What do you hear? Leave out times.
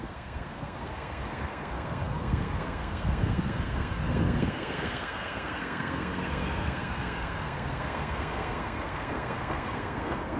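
City street traffic with cars passing close by.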